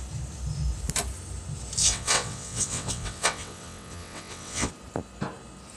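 A few scattered light clicks and knocks of handling in a kitchen, the sharpest about two seconds in, over a faint background.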